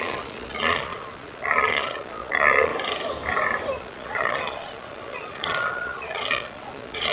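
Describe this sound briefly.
Fallow deer calling in the rut.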